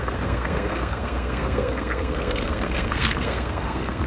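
Fresh coriander leaves being sliced against the curved iron blade of a boti, a few short crisp cuts in the second half, over a steady low rumble.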